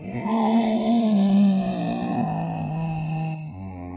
Zombie scream
For when a zombie is in pain or dies or even when it is giving you a warning
Multiuse, You, Why, Tags, Still